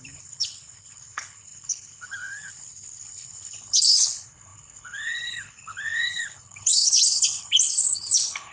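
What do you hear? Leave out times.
Baby macaque screaming.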